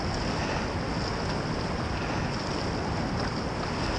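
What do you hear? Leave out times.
Steady wind noise on the microphone over the rushing of a fast-flowing, swollen river.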